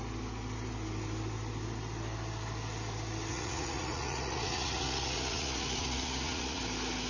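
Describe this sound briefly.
Diesel engine of a Caterpillar tracked excavator running steadily as it digs and loads soil, its note shifting slightly a few times.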